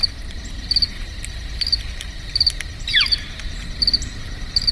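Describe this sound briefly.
Evening insect chorus.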